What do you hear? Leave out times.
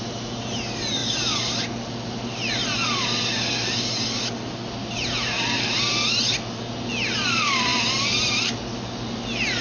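Electric nail drill grinding gel off fingernails in over a dozen short passes. Each pass is a high whine that drops in pitch as the bit bites into the nail and rises again as it lifts off, with a steady low hum between passes.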